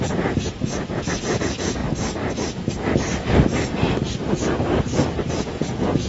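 Marker pen writing on a whiteboard: a quick run of short scratching strokes, several a second.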